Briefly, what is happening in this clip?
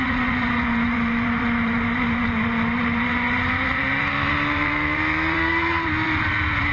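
BMW S1000RR superbike's inline-four engine heard onboard at racing speed over steady wind rush.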